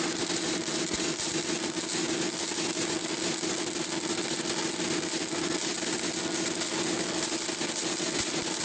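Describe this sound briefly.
Hydropneumatic flash butt welder welding steel window sections.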